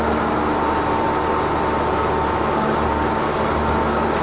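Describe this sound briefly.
Tigercat 1075B forwarder's diesel engine and hydraulic crane running steadily, heard from inside the cab.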